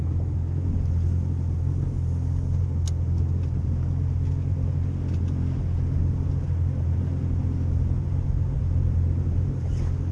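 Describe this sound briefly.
Yamaha 190 FSH jet boat's engine idling with a steady low drone.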